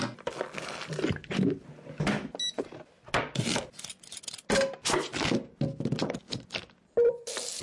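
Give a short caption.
Close-miked food-preparation sounds in quick succession.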